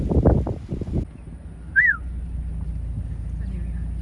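Wind buffeting the microphone for about the first second, then the steady low hum of an idling car, with one short whistle-like chirp, rising then falling, about two seconds in.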